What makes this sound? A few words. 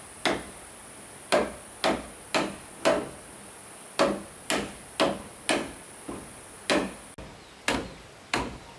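wood strikes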